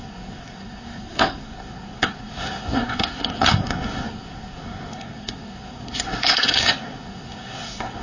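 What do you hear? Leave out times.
Small metallic clicks and taps as a CR2016 lithium coin cell is pried out of a watch's battery holder with tweezers.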